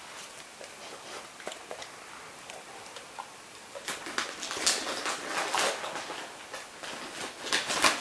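Rottweiler chewing with wet, smacking mouth noises: faint scattered clicks at first, then a run of irregular crackling clicks from about three and a half seconds in, loudest near the end.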